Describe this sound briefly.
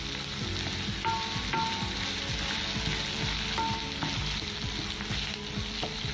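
Sliced onions sizzling in hot oil in a nonstick wok, a steady frying hiss, while a wooden spoon stirs them and now and then knocks against the pan.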